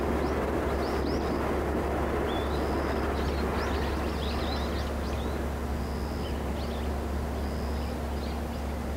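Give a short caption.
Rumble of a train that has just passed, slowly fading away, with birds giving many short, high chirps over it.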